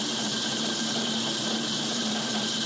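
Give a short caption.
Metal lathe turning a workpiece under a heavy cut.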